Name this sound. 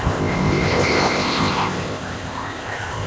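roller coaster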